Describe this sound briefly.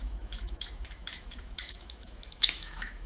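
Hands handling a small plastic action-camera mount and its plastic packaging: a run of light crinkles and small clicks.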